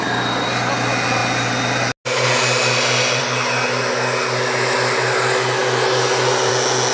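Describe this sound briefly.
STIHL backpack mist blower's two-stroke engine running steadily at high speed, with air rushing out of the blower tube as it sprays weed killer.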